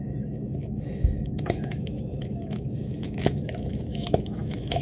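Clear plastic wrap being peeled and torn off a hard plastic ornament-shaped capsule: scattered crinkles and crackles that grow denser near the end.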